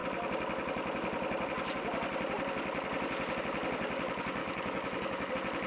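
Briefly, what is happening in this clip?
Small engine of a homemade go-kart running steadily at an even speed.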